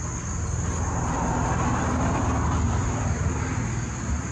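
Insects chirring in a steady, high, even drone. Under it a soft rushing noise swells up over the first couple of seconds and fades away again toward the end.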